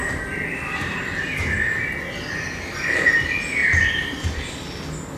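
Birds chirping and calling, with short falling whistles, played back on the studio sound system, over a low rumble and a few soft thuds of dancers moving on the floor.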